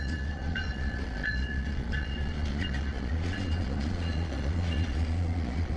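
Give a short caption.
Union Pacific diesel locomotive's multi-tone air horn sounding three long blasts for a road grade crossing. After the horn, the locomotives' diesel engines rumble and the wheels roll as they pass close by.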